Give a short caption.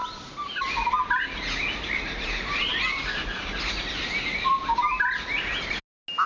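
A flock of Sri Lanka orange-billed babblers chattering with dense, high-pitched squeaky calls.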